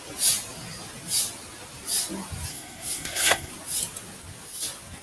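Stylus scratching on a writing tablet in short handwriting strokes, about one a second, with a longer stroke a little after the middle.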